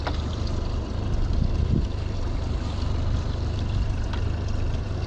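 Boat's motor running steadily with a low hum, with a sharp click right at the start and a short low thump about two seconds in.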